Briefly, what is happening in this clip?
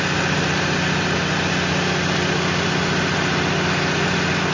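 Cummins 6CTA turbocharged inline-six diesel engine of a brand-new 200 kVA generator set, running steadily at constant speed, heard close up in the engine compartment.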